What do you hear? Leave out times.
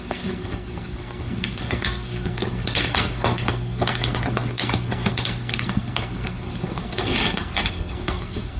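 Plastic snack-style bag crinkling and crackling in irregular bursts as it is handled and tipped to pour shredded cheese, with a low steady hum underneath.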